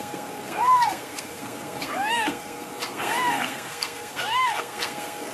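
Kitten meowing four times, each a short high call that rises and falls in pitch, about a second apart.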